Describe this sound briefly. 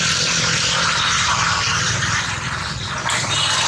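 Dry leaf litter rustling and crackling as monkeys wrestle on it.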